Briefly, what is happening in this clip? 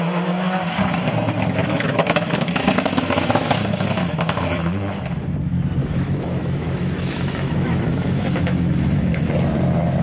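Group A rally car engines running hard as cars pass on a stage, their pitch climbing and dropping again and again through gear changes, with tyre noise.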